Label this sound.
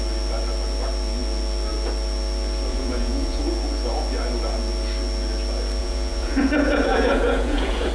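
mains hum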